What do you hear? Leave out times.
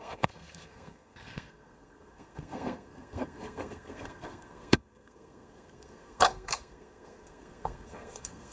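Scattered clicks, taps and light metallic clinks as an unpowered Westinghouse Nova ceiling fan is handled.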